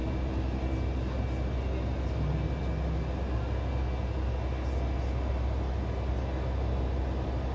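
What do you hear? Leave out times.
Boeing 757 cabin noise during the climb after takeoff: a steady low engine drone with a rush of air and a few faint steady tones above it.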